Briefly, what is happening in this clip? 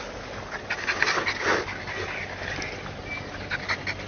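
A dog breathing hard and panting as it hangs by its jaws from a rope toy slung from a tree.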